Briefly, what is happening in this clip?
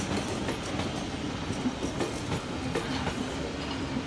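Berlin S-Bahn class 485 electric train running past close by, its wheels clattering over the rail joints with a low hum under the rattle.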